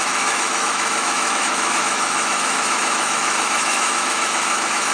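Steady machine noise, a continuous even drone with no breaks or changes.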